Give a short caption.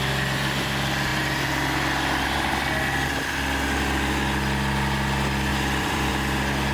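Kubota BX2200 compact tractor's three-cylinder diesel engine idling steadily.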